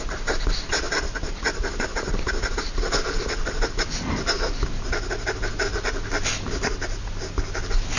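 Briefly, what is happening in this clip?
Kanwrite Legacy fountain pen's nib scratching across notebook paper in a quick run of short cursive strokes. It writes wet, with no skipping.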